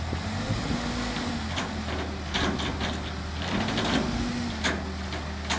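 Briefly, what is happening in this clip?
Telescopic handler's diesel engine running while its hydraulics whine up and down as the raised boom pushes a large square straw bale onto a high stack, with scattered knocks and scrapes.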